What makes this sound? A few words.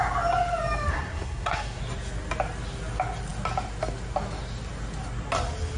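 rooster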